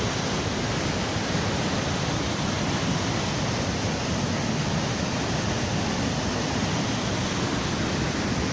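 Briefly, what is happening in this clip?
Radovna River whitewater rushing over rocky cascades in a narrow gorge: a loud, steady rush of water.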